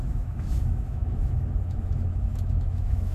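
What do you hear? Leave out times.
4x4 pickup truck driving over a snow-covered road, heard inside the cab: a steady low engine and tyre rumble that swells and eases, with scattered brief clicks and short swishes.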